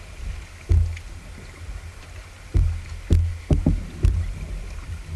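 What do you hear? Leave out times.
Canoe moving through choppy river water.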